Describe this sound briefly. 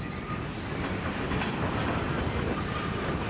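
Freight train of boxcars rolling slowly past: a steady rumble of steel wheels on rail, with scattered clicks and clanks from the wheels and couplers.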